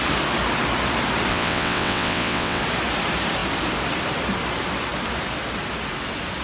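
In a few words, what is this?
water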